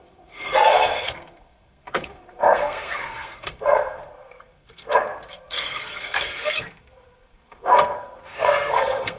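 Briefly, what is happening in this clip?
Manual cylindrical silk screen printing machine being worked by hand.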